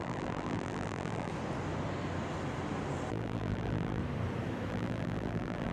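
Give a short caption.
City street ambience: steady road traffic noise.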